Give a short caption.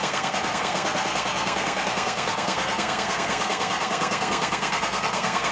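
Motor-driven punching machine hammering rapidly on a brass plate that is turned under its punch, stamping rings of decorative dots into the rim: a fast, even mechanical rattle.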